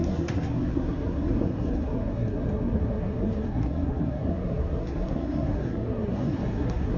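Cabin of a moving East Midlands Railway diesel train: a steady rumble of wheels on the rails with an even engine drone underneath, and a short click about half a second in.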